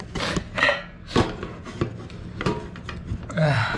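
A man blowing out several sharp, hissing breaths through an open mouth against the burn of very spicy Samyang noodles. The last, longer breath near the end carries a short, low falling groan. There is a sharp click in between.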